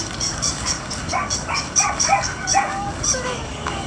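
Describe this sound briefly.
Puppy giving short whimpers and yips.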